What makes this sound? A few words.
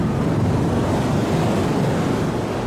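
sea waves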